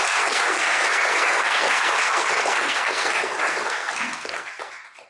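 Audience applauding, steady for about four seconds and then dying away.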